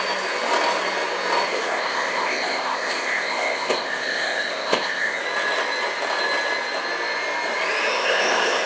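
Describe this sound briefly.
Handheld electric mixer running steadily, its beaters whirring through thick muffin batter in a stainless steel bowl.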